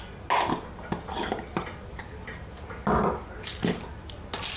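Spice containers being handled and set down on a kitchen benchtop: scattered clicks and knocks, the loudest a thud about three seconds in.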